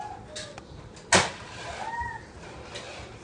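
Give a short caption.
Hands assembling a sandwich on a plastic plate.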